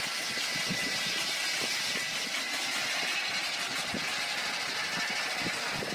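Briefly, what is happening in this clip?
Steam traction engine running with steam hissing, driving a large circular saw bench as its blade rips steadily along a log.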